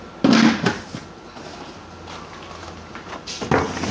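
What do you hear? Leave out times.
A few short knocks and clatters of things being handled, in three bursts.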